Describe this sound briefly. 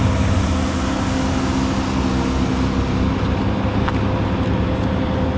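Steady noise of road traffic with a constant low engine hum underneath.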